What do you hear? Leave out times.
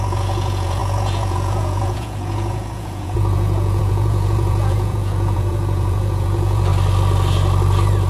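Tractor engine running steadily at idle.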